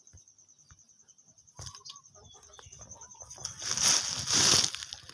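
A high-pitched insect trilling in fast, even pulses for about four seconds, then two loud bursts of crunching and rustling on dry leaves and dirt.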